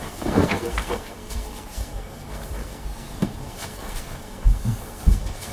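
Rustling as a person gets up from a desk chair, then three low thumps of footsteps about half a second apart near the end.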